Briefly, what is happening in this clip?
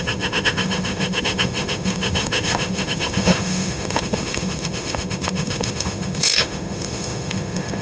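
Low room noise broken by a few sharp clicks.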